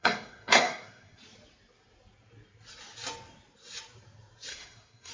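Two sharp knocks about half a second in, then a cloth rubbing across the empty frying pan in several short wiping strokes, clearing leftover batter bits between pancakes.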